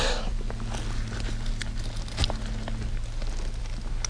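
Small hand digging tool scraping and picking at packed, rust-hardened dump soil around a buried crock: a soft scrape of crumbling dirt at the start, then scattered light ticks.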